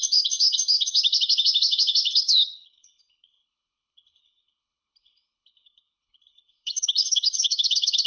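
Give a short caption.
European goldfinch singing.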